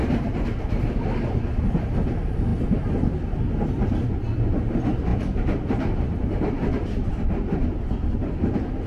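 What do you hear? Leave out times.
KRL Commuter Line electric multiple-unit train running along the track, a steady loud rumble of wheels and running gear.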